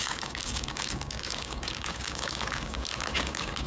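Wax-paper wrapper of a 1983 Fleer baseball card pack being peeled open and unfolded by hand: a dense run of crinkling paper crackles.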